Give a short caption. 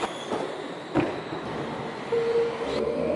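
Radio-controlled model touring cars racing on an indoor track: a continuous mechanical running noise in a reverberant hall, with a held steady tone sounding several times and a few sharp clicks.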